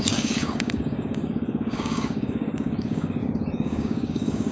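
Small boat engine running steadily with a fast, even putter. A brief rush of noise comes about a third of a second in, and another around two seconds in.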